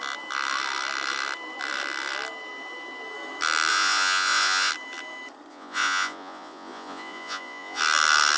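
Carbide insert turning steel rebar on a Proxxon PD 250 mini lathe: a high metallic hiss of the cut coming in separate bursts of about a second each, several times over, with a faint steady whine underneath.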